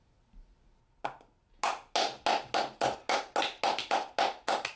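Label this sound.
hand claps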